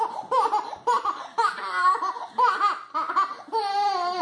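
A small child laughing in quick, high-pitched bursts of giggles.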